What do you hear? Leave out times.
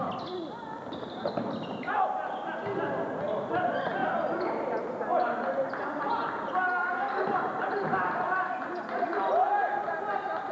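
Overlapping voices of players and spectators echoing in a gymnasium during live basketball play, with a basketball bouncing on the hardwood floor and a few sharp knocks.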